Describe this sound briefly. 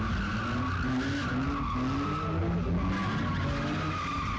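A car's tyres squealing without a break as it spins them and drifts on tarmac, very loud, while its engine revs rise and fall over and over.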